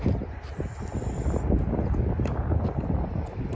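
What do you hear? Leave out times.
Hard plastic wheels of a toddler's low-slung plastic tricycle rumbling and knocking over a concrete driveway.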